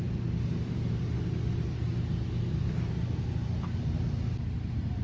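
Commuter train heard from inside a Nippon Sharyo bi-level coach car: a steady low rumble with a few faint ticks.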